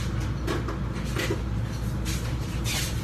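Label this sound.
kitchen handling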